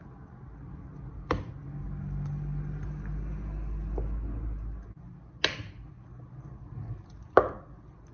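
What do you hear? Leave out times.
Silicone spatula stirring thick whole-wheat dosa batter mixed with grated coconut in a ceramic bowl: soft squelching and scraping, with a few sharp knocks of the spatula against the bowl.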